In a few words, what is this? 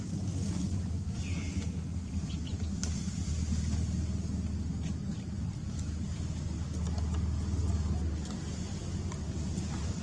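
engine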